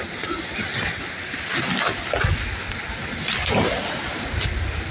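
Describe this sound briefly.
Footsteps crunching irregularly over coral rubble and broken shells, over a faint steady hiss.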